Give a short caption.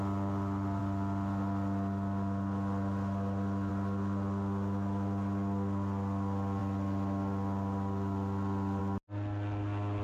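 Airboat's engine and aircraft-type propeller running steadily at cruising speed, a loud, even drone.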